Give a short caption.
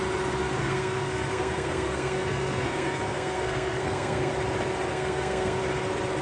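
iRobot Roomba 618 robot vacuum running, a steady motor hum of its vacuum fan and brushes with a few constant tones, heard from on board the robot.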